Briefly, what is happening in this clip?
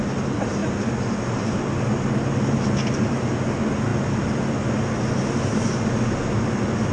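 Snowboard sliding and scraping over packed snow, a steady hiss, with a steady low hum underneath.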